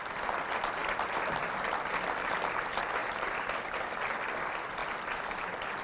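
Audience applauding steadily in an auditorium, many hands clapping at the end of a talk.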